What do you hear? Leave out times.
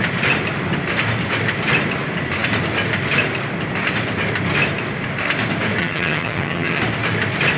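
A horizontal cross-compound steam pumping engine running, with a steady, rhythmic mechanical clatter from its moving parts and a hiss of steam.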